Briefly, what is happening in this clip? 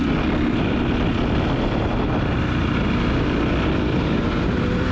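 Enduro dirt bike engine running hard on a trail ride, its revs rising and falling again and again with the throttle and gear changes.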